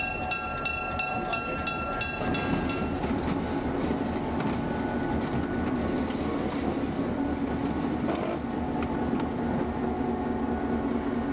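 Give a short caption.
EMD GP7 diesel-electric locomotive moving off.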